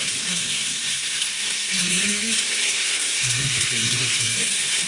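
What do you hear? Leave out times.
Battery-operated tin toy farm truck running: a steady high whir from its small electric motor and gears, with an uneven lower chatter from the mechanism.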